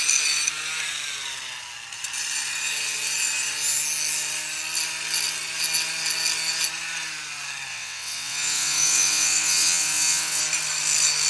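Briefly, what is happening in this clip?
An electric power tool sanding the rusty metal underside of a go-kart.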